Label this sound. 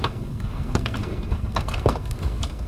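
footsteps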